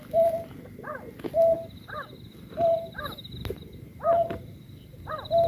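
White-breasted waterhen calls: a two-part note, a rising-and-falling syllable then a short level one, repeated over and over. A faint high pulsing trill runs underneath, and there is one sharp click about two-thirds of the way through.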